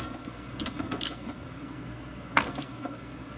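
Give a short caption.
Irregular sharp metal clicks and light taps as a nut is threaded and hand-tightened onto a bolt of a jet ski's jet pump nozzle assembly.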